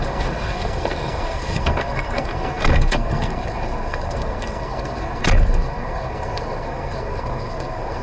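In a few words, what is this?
car interior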